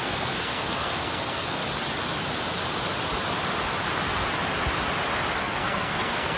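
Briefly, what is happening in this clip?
Small forest cascade: water running steadily over rocks below, an even, continuous rushing hiss.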